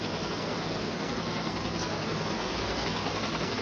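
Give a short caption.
Helicopter rotor and engine noise, steady and unbroken.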